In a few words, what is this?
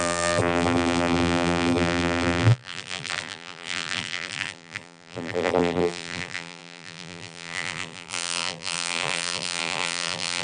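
sander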